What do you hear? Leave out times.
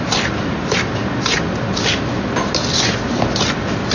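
Metal ladle stirring powdered seasoning salt in a large stainless steel bowl.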